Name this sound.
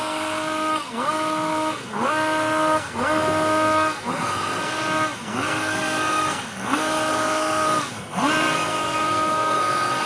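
hedge trimmer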